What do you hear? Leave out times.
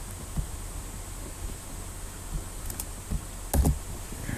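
Computer keyboard and mouse clicks: a handful of separate clicks.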